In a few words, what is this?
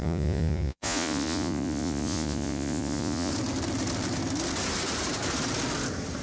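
race car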